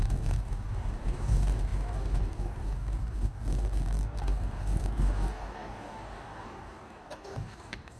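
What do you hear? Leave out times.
Wheels rolling over Belgian block paving: a loud, dense rattling rumble full of small knocks from the stone setts.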